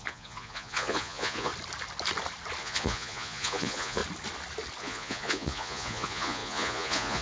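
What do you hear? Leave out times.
Two swimmers racing through a swimming pool, their arm strokes and kicking feet churning the water in quick, irregular splashes.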